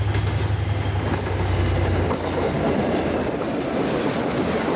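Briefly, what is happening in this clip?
Diesel-hauled DRS freight train with Class 57 and Class 37 locomotives approaching and passing close by. The locomotive's low engine drone grows steadily louder.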